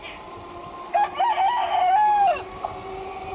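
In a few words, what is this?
train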